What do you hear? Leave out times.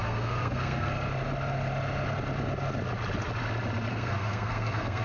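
Small 10-horsepower motorcycle engine running while being ridden under a heavy load of water containers, with the engine note and a higher whine rising and falling as the revs change.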